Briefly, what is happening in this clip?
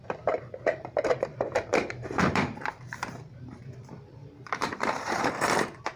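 Small plastic pull-cord vegetable chopper being handled: scattered clicks and clatter of its plastic parts, with several longer noisy stretches as its cord is drawn out of the lid.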